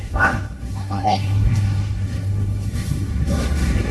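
Truck's diesel engine running as the truck rolls slowly past, a steady low hum that grows louder near the end as the cab draws closer. Faint voices are heard briefly in the background.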